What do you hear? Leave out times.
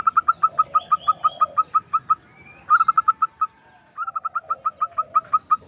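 Zebra dove (perkutut) singing with a rapid rolling trill.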